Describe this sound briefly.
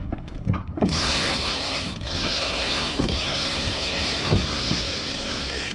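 Sailcloth and rigging being handled on a small trailered sailboat: rustling and scattered light clicks and knocks over a steady low rumble.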